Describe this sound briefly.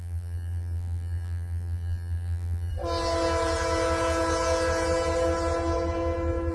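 Diesel freight locomotives approaching, a low rumble growing steadily louder.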